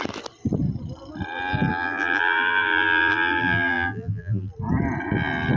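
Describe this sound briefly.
Dromedary camel calling in three long, drawn-out calls while held by its halter rope, a protest at being restrained.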